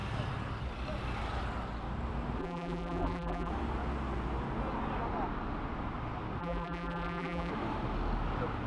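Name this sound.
car traffic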